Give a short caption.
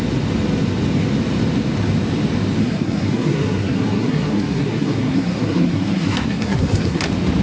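Cabin noise inside a Boeing 737-800 on final approach: the steady rush of airflow and the CFM56-7B engines at approach power, with a faint steady tone.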